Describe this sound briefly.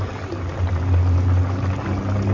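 Food cooking on the stove, bubbling and sizzling steadily.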